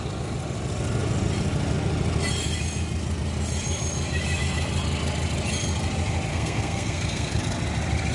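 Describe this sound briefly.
Diesel-hauled train of ballast hopper wagons rolling past.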